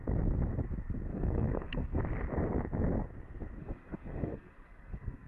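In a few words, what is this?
wind noise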